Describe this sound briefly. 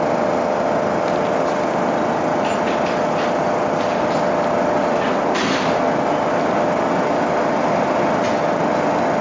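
A New York City subway train standing at the platform, its equipment humming steadily with several mixed tones.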